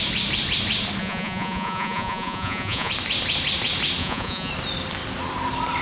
桃米里, Puli Township, Nantou County - bamboo forest
Birds called, bamboo forest
Zoom H2n MS+XY